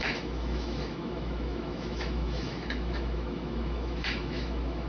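A kitchen knife striking a plastic cutting board a few times, sparse separate taps while chopping onion and green pepper, the loudest near the start and about four seconds in. A steady low hum runs underneath.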